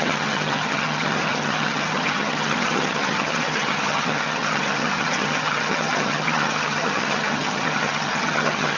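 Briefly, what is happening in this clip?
Shallow creek water running steadily over pebbles and small stones, a continuous splashing rush.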